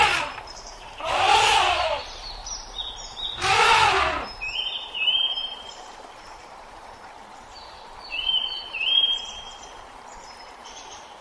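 Asian elephant giving three short trumpeting calls about two seconds apart, each rising then falling in pitch. Small birds chirp repeatedly afterwards.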